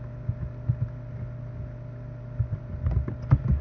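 Computer keyboard typing: a couple of single keystrokes in the first second or so, then a quicker run of keystrokes in the last second and a half. A steady low hum runs underneath.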